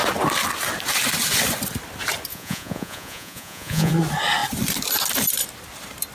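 Rustling and crunching of snow, clothing and fur as a snared coyote's body is turned over and handled, with a short crackling burst about five seconds in.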